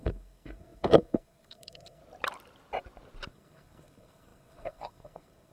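Irregular knocks and clicks picked up underwater through a GoPro's waterproof housing. The loudest knock comes about half a second in, just after a dull low thud.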